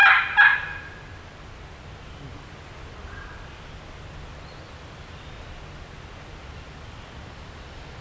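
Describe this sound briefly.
Hen turkey yelps and clucks made on a hunter's turkey call.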